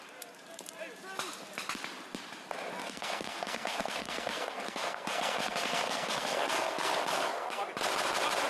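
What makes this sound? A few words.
gunfire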